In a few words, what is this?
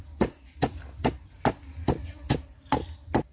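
knife chopping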